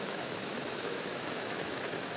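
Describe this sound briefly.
Heavy rain falling steadily onto standing floodwater, a continuous even hiss that does not let up.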